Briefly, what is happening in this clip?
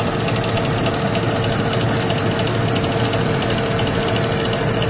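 Centek glass-bowl convection oven (aerogrill) running while it bakes: its fan gives a steady whir with a faint hum.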